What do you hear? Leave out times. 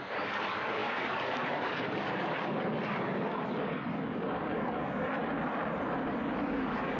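Su-27 Flanker jet fighter's twin AL-31F turbofan engines running loud and steady as it flies its display.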